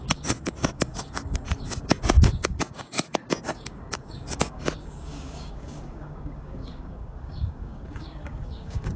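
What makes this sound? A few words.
clicks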